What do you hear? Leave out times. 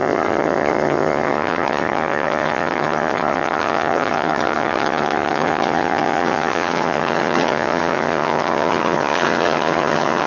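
Go-kart engine running under throttle on track, its pitch climbing slowly as the kart accelerates, under heavy wind noise on the onboard microphone.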